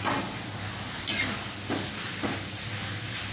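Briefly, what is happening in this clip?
Fritters sizzling steadily in hot oil in a kadai.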